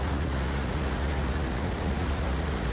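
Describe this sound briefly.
Cessna 172 in cruise flight: the steady drone of its piston engine and propeller under a constant rushing hiss of air.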